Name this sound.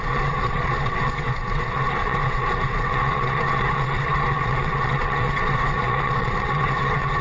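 wind noise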